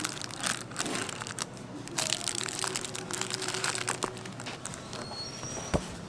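Plastic wrappers crinkling and paperboard rustling as wrapped rice cakes are set by gloved hands into the compartments of a divided paper gift box. The crackles are irregular, thickest in the first half and thinning out toward the end.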